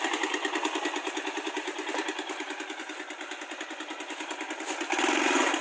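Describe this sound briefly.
Motorcycle engine running at low speed with an even, rapid firing beat, growing fainter as the bike rolls away.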